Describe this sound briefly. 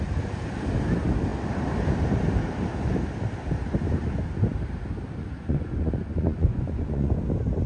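Heavy shorebreak surf crashing and washing up the sand, a steady roar of breaking water, with wind buffeting the microphone.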